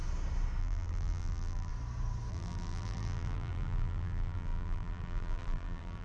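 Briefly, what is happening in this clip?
Off-road vehicle driving a dirt trail: engine running with a heavy low rumble and revs that rise and fall.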